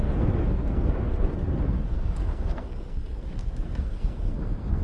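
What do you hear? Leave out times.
Wind buffeting a helmet-mounted action camera's microphone as a mountain bike descends a loose dirt singletrack, with a steady low rumble of tyres on dirt and frequent short knocks and rattles from the bike over bumps.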